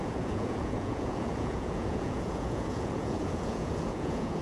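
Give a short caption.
Steady rush of fast-moving stream water spilling over a small fall, an unbroken wash of noise.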